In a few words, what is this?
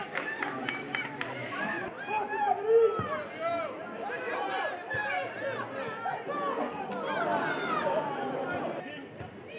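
shouting voices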